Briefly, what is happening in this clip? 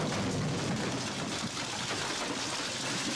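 Industrial rotary shredder's hooked cutter shafts tearing up plastic drums: a loud, dense, continuous crackling and crunching of breaking plastic, its texture shifting a few times as the load changes.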